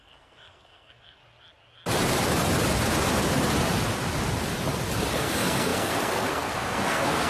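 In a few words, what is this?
rushing water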